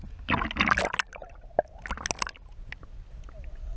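Water splashing and gurgling around an action camera as it is dunked below the surface. It comes in two bursts, the first about half a second in and the second about two seconds in.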